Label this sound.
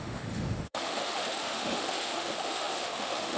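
water splashing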